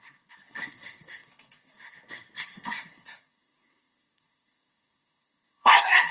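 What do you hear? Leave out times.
Chihuahua barking in play.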